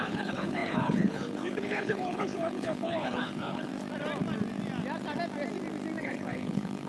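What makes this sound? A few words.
voices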